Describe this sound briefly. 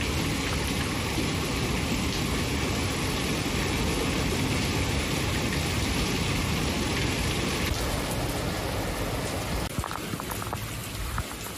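Heavy rain pouring down with a steady hiss.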